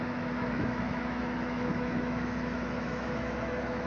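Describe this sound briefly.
Claas Jaguar 870 forage harvester chopping maize, with a Fendt 936 Vario tractor running alongside pulling the silage trailer: a steady, loud machinery drone with a constant hum.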